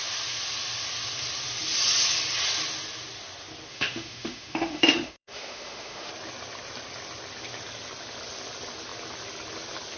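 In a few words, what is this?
sizzling wok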